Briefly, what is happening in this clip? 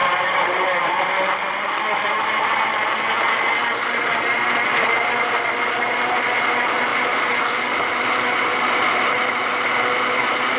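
Countertop blender running with the lid off, blending about a cup of peach, milk and yogurt smoothie.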